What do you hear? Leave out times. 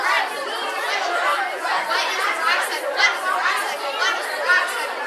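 A classroom of sixth-grade students all talking at once, many children's voices overlapping in a steady babble as they repeat the lesson question to each other.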